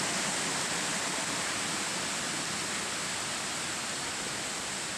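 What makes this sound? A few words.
stream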